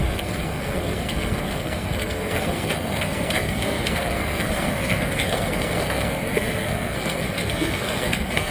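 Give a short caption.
Steady outdoor background hiss on a boat, with faint scattered light clicks and ticks.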